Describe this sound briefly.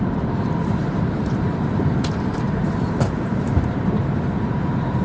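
Steady low running noise of an E5 series Shinkansen at speed, heard from inside the passenger cabin, with a faint steady whine and occasional light clicks.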